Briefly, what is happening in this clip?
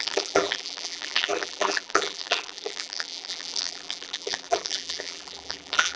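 Hot oil crackling and popping in a stainless-steel kadai as a tempering of mustard seeds, green chilli, ginger and curry leaves fries, with a steel spoon stirring and scraping in the pan.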